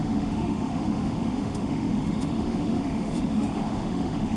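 Cabin noise inside a Boeing 777-300ER taxiing, its GE90 engines at idle: a steady low rumble with a constant faint whine above it.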